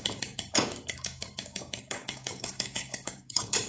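Eggs being beaten in a bowl: a utensil clicking against the bowl in a quick, steady rhythm of about seven strokes a second, with a louder scrape near the end.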